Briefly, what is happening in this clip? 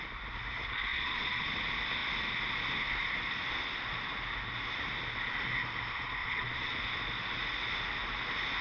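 Steady rush of air past the camera microphone during a paraglider flight, with a couple of faint clicks.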